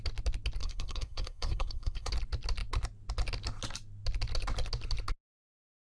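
Rapid typing on a computer keyboard, a quick run of key clicks with a few brief pauses, over a low hum. It cuts off abruptly near the end.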